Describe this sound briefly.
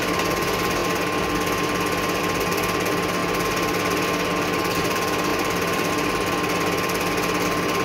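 Home-movie film projector running: a steady mechanical whirr and clatter with a constant hum that does not change.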